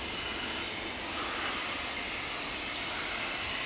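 Embraer Legacy 500 business jet's twin Honeywell HTF7500E turbofans running at low taxi thrust: a steady jet whine with high thin tones over a broad rush of noise, swelling slightly about one and a half seconds in.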